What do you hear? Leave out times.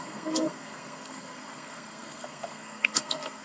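Computer mouse clicks and keyboard keystrokes: a scattering of short sharp clicks, some in quick pairs, over a faint steady hiss.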